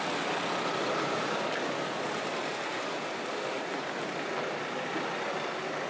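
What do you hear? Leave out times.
Street traffic: cars driving slowly past one after another, giving a steady road noise.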